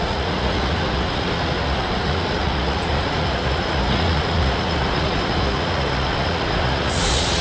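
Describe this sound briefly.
Class 158 diesel multiple unit running slowly into a station platform.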